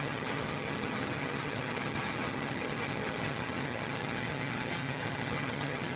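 Vehicle engine idling steadily under a broad hiss, its low hum growing stronger about four seconds in.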